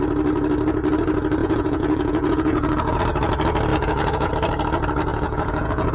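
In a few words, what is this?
outboard motor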